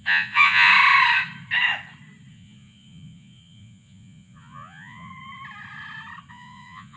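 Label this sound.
junglefowl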